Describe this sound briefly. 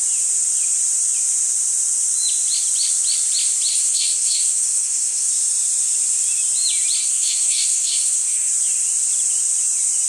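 A steady high-pitched insect chorus like crickets, with a small bird singing four short trills of rapid repeated chirps.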